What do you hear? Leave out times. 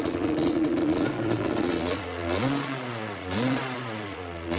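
Yamaha Tri-Z 250's two-stroke single-cylinder engine running at a steady fast idle.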